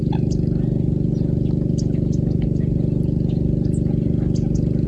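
A motor running steadily: a low, even droning hum with a fast regular pulse. Faint scattered ticks sound over it.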